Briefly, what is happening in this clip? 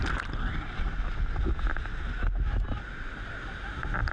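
Whitewater rapids rushing around an inflatable raft as the crew paddles through, with water and wind buffeting the raft-mounted camera's microphone.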